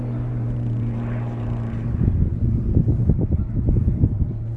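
A steady mechanical hum: a low drone with several evenly spaced overtones. From about two seconds in, irregular low thumping and rumbling joins it for about two seconds, then dies away.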